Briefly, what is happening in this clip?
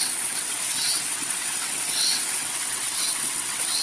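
Wetland ambience: a steady high-pitched insect drone that pulses on and off.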